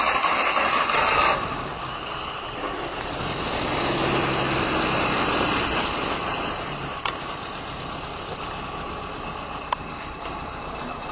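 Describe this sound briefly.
A truck engine running steadily.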